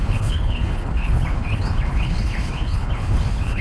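Small birds chirping outdoors: many short, quick high notes, several a second, over a steady low background rumble.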